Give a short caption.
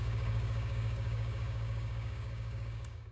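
2020 Yamaha MT-03's parallel-twin engine idling steadily in neutral.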